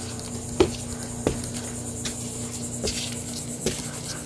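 A few short clicks and scratchy rubbing over a steady low hum.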